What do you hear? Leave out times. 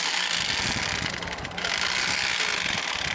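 Corded electric fillet knife running as its blades cut through fish fillets.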